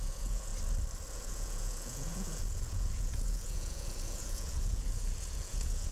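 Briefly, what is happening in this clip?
Smash burger patties sizzling in hot grease on a griddle, a steady high hiss, over a loud, uneven low rumble.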